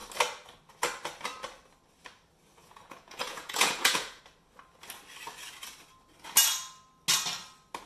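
The metal back cover of a SodaStream being slid off its plastic body: irregular scraping and clattering of thin metal against plastic, with several sharp knocks and a brief metallic ring about six and a half seconds in.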